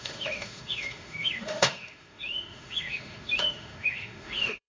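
Small birds chirping in short, repeated notes, with a sharp click from the mailbox as it is handled about two seconds in.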